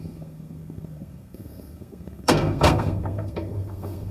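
An aluminium moka pot set down on the metal pan grate of a gas stove: two clanks in quick succession about two and a half seconds in, then a few lighter clinks, over a low steady hum.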